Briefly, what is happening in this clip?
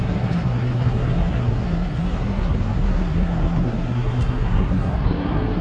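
Steady street traffic noise, with cars running along the road and a continuous low hum underneath.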